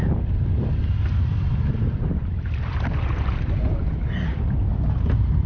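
A shot duck is grabbed from the water by hand and hauled into a boat, with a few brief splashes of water. Underneath is a steady low rumble of wind on the microphone.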